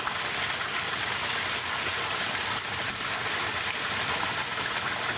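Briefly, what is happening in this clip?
Artificial waterfall in a plaza water feature: a sheet of water pouring down and splashing onto concrete, heard from right behind the falling curtain as a loud, steady rush.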